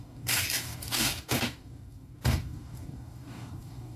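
A small plastic candy wrapper crinkling, four short crackly rustles within the first two and a half seconds.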